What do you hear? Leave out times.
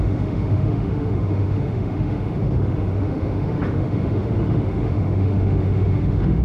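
Alstom X'Trapolis electric train pulling away from a station, heard from inside the front carriage.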